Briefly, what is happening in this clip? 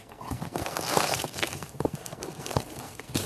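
Packaging rustling and crinkling as a boxed microphone is handled and pulled out, with irregular clicks and small knocks.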